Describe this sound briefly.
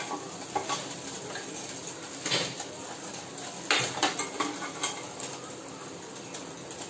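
Metal spatula scraping and clinking against an iron kadai while fried egg is lifted out, with hot oil sizzling steadily underneath.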